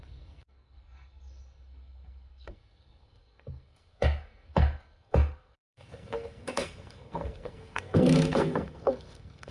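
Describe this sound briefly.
A blade chopping into wood in irregular strokes.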